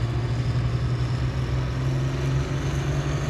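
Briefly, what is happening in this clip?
Diesel pulling tractors and trucks dragging a weight-transfer sled, their engines running hard under full load with the pitch rising and falling.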